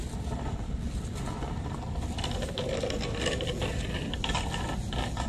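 Rapid, irregular mechanical clicking like a ratchet over a steady low rumble; the clicking grows louder about two seconds in.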